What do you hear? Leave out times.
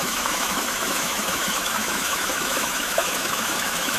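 Water from an artesian spring flowing and splashing over rocks in a steady rush.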